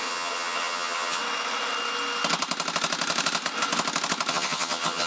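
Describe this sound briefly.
Power hammer pounding a red-hot steel bar in rapid, continuous blows while the tong reins are drawn out.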